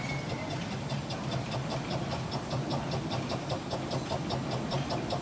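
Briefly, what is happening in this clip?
Narrow-gauge steam locomotive approaching with rapid, even exhaust beats that grow louder as it nears, over a steady low hum.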